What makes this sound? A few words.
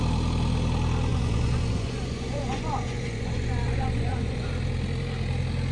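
backhoe loader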